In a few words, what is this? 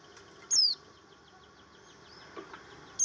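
white-eye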